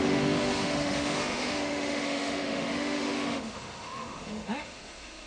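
Formula Offroad buggy's engine held flat out at steady high revs while its spinning tyres spray loose gravel on a steep hill climb. About two-thirds of the way through the throttle is cut and the engine drops away, followed by a couple of short throttle blips as the buggy loses its grip and tips on the slope.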